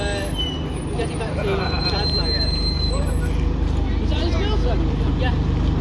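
Single-deck Alexander Dennis Enviro200 diesel bus pulling away and turning close by, its engine running steadily and getting louder as it nears, with crowd chatter over it.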